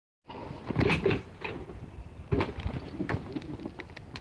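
Scattered knocks and clicks of fishing gear being handled on a wooden boat, the loudest a pair of knocks about a second in, after a brief cut to silence at the start.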